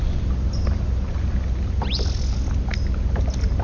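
Open-water boat ambience: a steady low rumble, with short high bird chirps from the shoreline and one rising whistled call about two seconds in.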